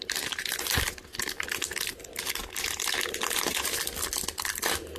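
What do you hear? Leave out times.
Crinkling and tearing of a 2021 Topps Gypsy Queen baseball card pack wrapper being ripped open by hand, in many irregular crackles. The wrapper is tearing raggedly rather than opening cleanly.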